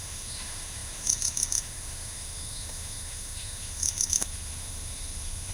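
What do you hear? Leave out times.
Crickets chirping faintly.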